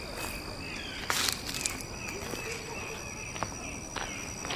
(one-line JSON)
{"title": "Trail, Ouabache State Park, Bluffton, IN, USA - Sounds heard on Trail 4, Ouabache State Park, Bluffton, IN, 46714, USA (Sound recording by Sharon Donlon)", "date": "2019-10-20 15:10:00", "description": "Sounds heard on Trail 4, Ouabache State Park, Bluffton, IN, 46714, USA (Sound recording by Sharon Donlon)", "latitude": "40.72", "longitude": "-85.11", "altitude": "257", "timezone": "America/Indiana/Indianapolis"}